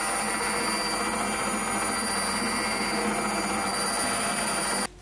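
Handheld immersion blender running steadily with its blade held still in chocolate glaze, blending out lumps; the motor cuts off abruptly about four and a half seconds in.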